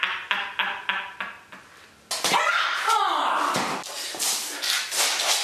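A man laughing in quick, even ha-ha pulses, about five a second, that break off after a second and a half. After a short pause comes a sudden loud smack, then a cry that falls in pitch.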